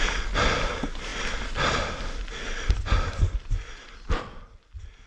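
A mountain biker panting hard after the ride, with short noisy breaths about every half second that die away toward the end. A single knock comes about four seconds in.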